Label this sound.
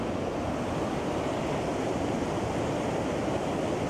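river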